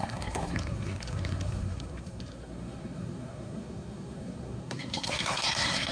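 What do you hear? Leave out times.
Thick blended fruit juice poured from a bowl into a glass jar: a faint trickle and splash with a thin tone that slowly rises in pitch as the jar fills.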